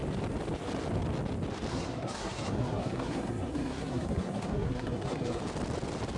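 Wind buffeting the microphone: a steady, loud rushing rumble.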